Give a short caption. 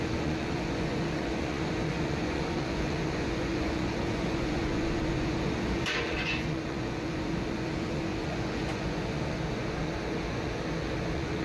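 Steady drone of running foundry machinery, like a large fan or blower, with a low hum.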